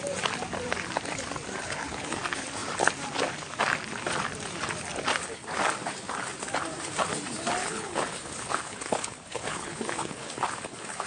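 Footsteps of a person walking outdoors, with indistinct voices of people talking in the background.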